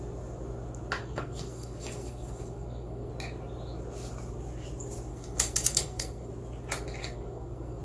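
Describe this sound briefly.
Screwdriver backing the screws out of the butt plate on a wooden shotgun stock: scattered small clicks and scrapes of the driver and screws.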